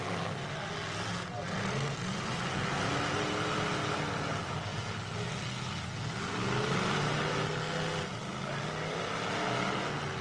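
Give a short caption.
Several demolition derby pickup trucks' engines running hard and revving up and down over and over, as the trucks shove into each other.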